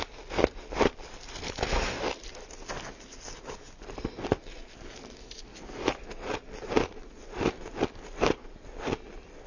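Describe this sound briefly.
Biting and chewing of packed shaved ice: a dense, irregular run of crisp crunches as chunks of ice are bitten off and crushed between the teeth.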